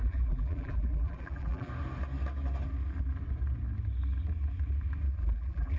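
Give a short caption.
Car engine and exhaust running hard at speed, with the engine note climbing a couple of times under acceleration over heavy wind and road noise.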